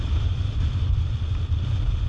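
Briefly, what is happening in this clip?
Motorcycle cruising at steady road speed, picked up by a camera mounted on the bike: a steady low engine and road rumble mixed with wind rushing over the microphone.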